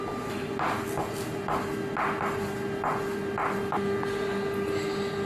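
Wax crayon drawing on a sheet of paper on a hard tabletop: a string of short scratchy strokes and taps, about two a second. A steady hum runs underneath.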